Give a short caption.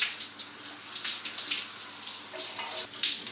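Shower running: water spraying from the shower head onto the person and the tiled floor.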